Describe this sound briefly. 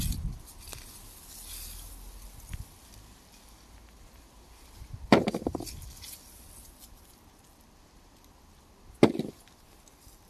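Hands rummaging through soil and straw mulch and pulling up potato plants.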